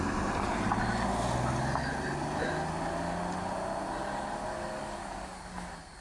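A sedan's engine pulling away and accelerating, its pitch rising slowly while the sound gradually fades as the car drives off, with a couple of light knocks about a half and one and a half seconds in.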